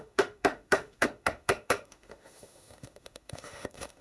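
Small hammer striking the handle of a screwdriver driven into a model rocket's paper motor mount tube, about eight quick blows at roughly four a second, pounding to break the glue joint of the engine block. Then lighter scattered clicks and clatter, with one sharper click near the end.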